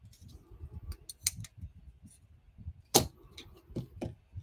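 Small clicks and taps of folding pocket knives being handled and set down on a desk, the loudest a sharp knock about three seconds in.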